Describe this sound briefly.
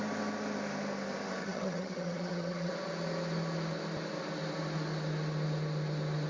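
Turbocharged 3.5-litre Honda V6 running.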